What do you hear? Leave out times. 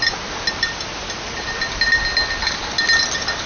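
Brush and dry weeds rustling and swishing as a hunter and springer spaniel push through thick cover, with faint metallic tinkling on and off. Late on comes a louder crash of brush.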